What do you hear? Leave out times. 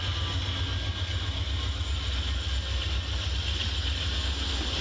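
Amtrak passenger train passing, with a loud steady low rumble from its wheels and GE Genesis diesel locomotives.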